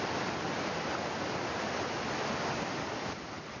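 River rapids rushing over boulders: a steady, loud rush of white water, dropping a little in level shortly before the end.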